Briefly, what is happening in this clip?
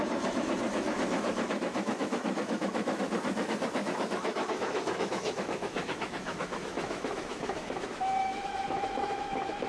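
Steam-hauled train running past with a loud, rapid rhythmic clatter that fades.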